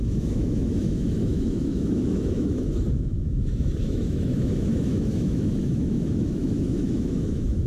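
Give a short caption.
Loud, steady low rumble of wind buffeting the microphone mixed with surf breaking and washing over a pebble beach.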